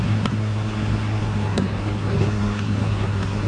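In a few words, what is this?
SUV engine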